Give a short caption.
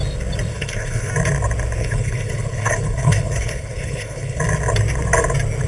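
Low steady rumble aboard a party fishing boat at sea, with scattered faint clicks and knocks.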